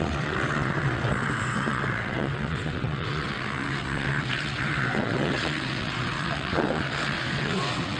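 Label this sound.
motocross bike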